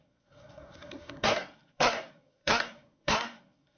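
Four shots from a 9mm semi-automatic pistol, a SAR9 METE, fired at a steady pace about two-thirds of a second apart, starting about one and a half seconds in, each with a short echo.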